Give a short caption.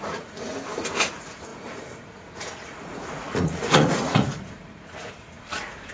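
Footsteps scuffing and crunching on a debris-strewn cellar floor, in scattered irregular steps.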